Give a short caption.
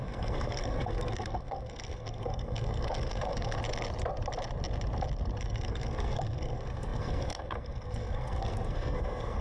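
Cyclocross bike ridden over rough, muddy ground, its frame and drivetrain rattling with scattered sharp clicks and knocks over a steady low rumble on the microphone.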